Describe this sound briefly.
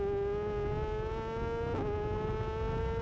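Race motorcycle engine heard from an onboard camera at speed.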